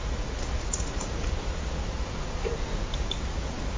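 Computer mouse clicking: a few faint clicks about a second in and a quick pair about three seconds in, over a steady low hum.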